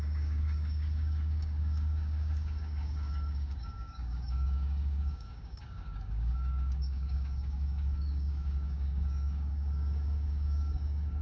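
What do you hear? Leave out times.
Heavy diesel engine rumble from a dump truck and a crawler dozer at work, with a reversing alarm beeping in a steady repeating pattern.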